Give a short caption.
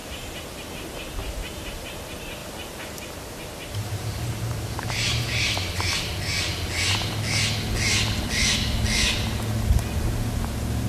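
Wild animal calls in a conifer forest.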